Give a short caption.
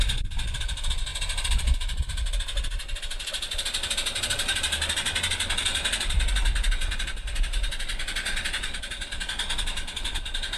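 Multirotor drone's propellers whirring, a steady whine in several pitches that wavers and bends as the motor speeds shift, with a low rumble underneath.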